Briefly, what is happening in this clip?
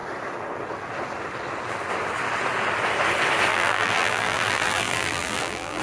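Jeep Gladiator pickup driving past on a wet, slushy dirt road.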